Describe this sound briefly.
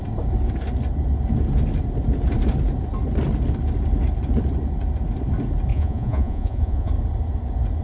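Vehicle driving along, a steady low rumble of engine and road noise, with a few faint clicks scattered through it.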